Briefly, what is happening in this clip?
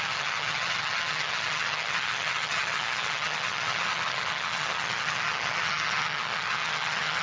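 Steiger Cougar tractor's Scania V8 diesel engine working under load pulling a cultivator, growing steadily louder as it approaches and passes close.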